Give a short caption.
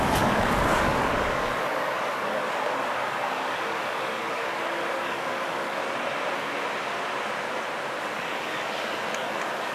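Road-traffic ambience.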